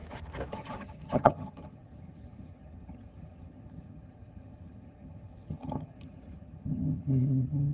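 Cloth rubbing and a pocket knife being handled as it is wiped down, with a sharp knock about one and a half seconds in. Then it goes quiet, and near the end there is a short, low hum that breaks into pieces.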